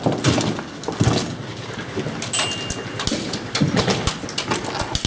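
Irregular footsteps crunching and scuffing on a debris-strewn concrete floor, with scattered clicks and knocks of gear, and a brief high beep a little before the middle.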